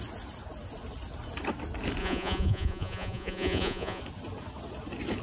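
Guinea pig biting and chewing a red grape held in the fingers: irregular small crunches and smacks, the loudest about two-thirds of the way in, over a low rumble of wind on the microphone.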